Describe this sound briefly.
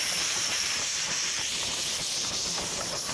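Puffing Billy narrow-gauge steam locomotive approaching.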